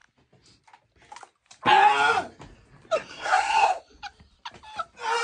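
A man's loud, drawn-out cries of pain, three of them starting about two seconds in, the middle one wailing up and then down in pitch: his reaction to the burn of an extremely hot chip.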